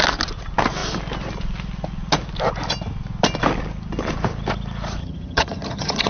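Crisp cabbage leaves rustling and crunching as a cabbage head is handled and its outer leaves are hacked off with a large chopping knife, with sharp chops about two and three seconds in.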